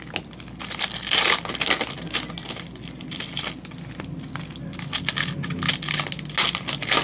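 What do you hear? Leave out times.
Plastic shrink-wrap being torn and crumpled off sealed trading-card boxes, in irregular crinkling bursts.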